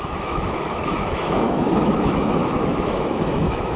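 Surf washing on a beach, with wind buffeting the microphone as a steady low rush.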